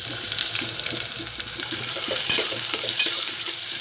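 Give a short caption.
Chopped onion, capsicum and other vegetables sizzle in hot oil in an aluminium pot while a spoon stirs them, knocking and scraping against the pot.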